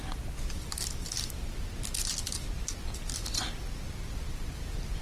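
Keystrokes on a computer keyboard in short, irregular runs as a terminal command is typed.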